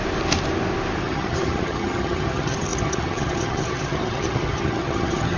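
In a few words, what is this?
room tone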